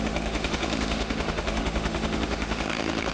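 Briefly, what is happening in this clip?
Bell 205A-1 helicopter running on the ground with its rotors turning: the Lycoming T53 turboshaft runs steadily under the rapid, even beat of the two-bladed main rotor.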